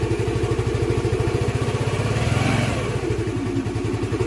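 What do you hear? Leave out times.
Small petrol scooter engine running.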